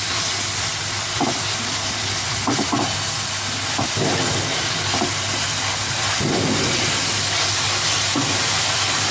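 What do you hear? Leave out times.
Chicken strips sizzling in oil in a nonstick pan as they are stirred and turned with a silicone spatula, sautéing with ground spices and no water.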